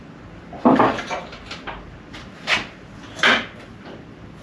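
Hydraulic cart loaded with an engine cradle being shoved on its casters, giving a few clunks and knocks with light rattles between them.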